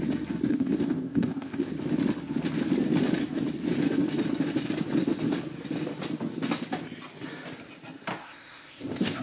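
Footsteps of a person walking over a gravel drive and on into a barn aisle, with a steady low hum that stops about halfway through.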